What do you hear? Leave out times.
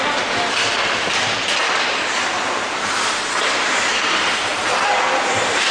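Ice hockey play on an indoor rink.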